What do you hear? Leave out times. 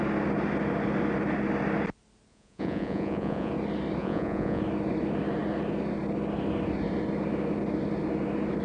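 Diesel truck engine droning steadily at road speed, heard from inside a moving cab.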